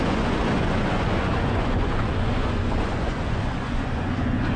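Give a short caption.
Vehicle driving on a dirt road: a steady, loud rumble of tyres and road noise with no engine note standing out.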